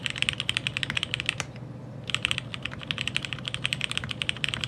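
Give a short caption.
Fast, continuous typing on a 60% mechanical keyboard in a ceramic housing.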